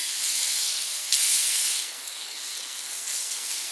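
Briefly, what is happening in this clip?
Crocodile arm searing on a hot black iron griddle plate over a campfire, its juices and fat sizzling with a steady hiss.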